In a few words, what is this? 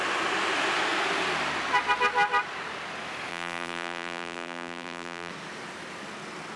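bus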